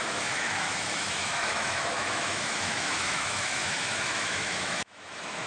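Steady hiss of water sprayed from a garden hose nozzle onto a steel floor. It cuts out suddenly near the end and swells back in.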